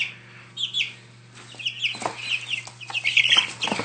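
Young chicks, almost three weeks old, peeping: many short, high, falling chirps in quick succession. A steady low hum runs underneath, and a couple of soft knocks come around the middle and near the end.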